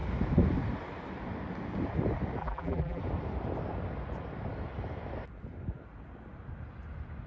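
Wind buffeting the microphone over the steady rumble of a distant Airbus A320-family jet airliner on the runway. About five seconds in, the sound cuts abruptly to quieter, duller wind and distant jet noise.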